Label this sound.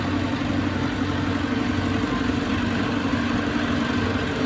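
diesel engine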